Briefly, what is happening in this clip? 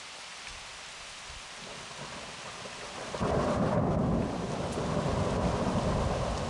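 Thunderstorm: thunder rumbling over steady rain.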